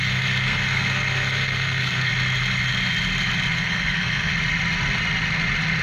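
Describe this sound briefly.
Adventure motorcycle riding along a gravel track: the engine runs steadily under way, mixed with road and wind noise.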